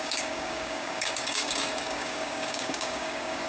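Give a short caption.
Scattered small clicks and taps of hands handling an E3D v6 hotend, turning its aluminium heatsink down onto the thread and pushing the tubing into its coupling.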